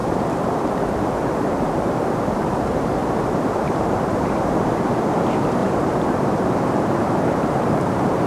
Lithuania, at river Sventoji, cracking of thin ice
thin ice cracking at the river in a windy forest rustle